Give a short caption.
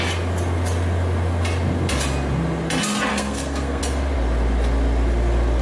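Metal spatula scraping and clacking on a flat metal griddle pan, stirring onions and bell peppers as they sizzle.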